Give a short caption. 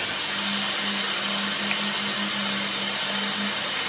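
Steady machine hum with hiss, like a small motor running, with a couple of faint light ticks.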